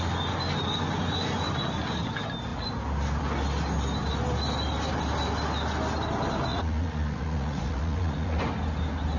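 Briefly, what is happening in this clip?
Heavy diesel earthmoving machinery running at work: a steady deep engine drone with a thin high metallic squeal over it.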